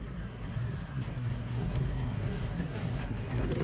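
Freezer running with a steady low hum, with a few faint light clicks over it.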